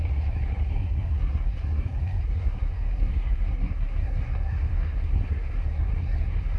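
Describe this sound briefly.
Steady low rumble of a large container ship's engines as it moves out through the harbour, with faint steady tones above the rumble.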